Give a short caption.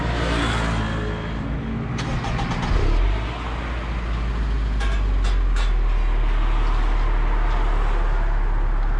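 Honda Accord CL7's four-cylinder engine heard through a Honda Modulo exhaust, idling steadily.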